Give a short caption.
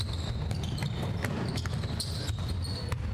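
Basketball game on a wooden hall court: the ball bouncing and players' shoes squeaking in short bursts, over a steady low hum of the hall.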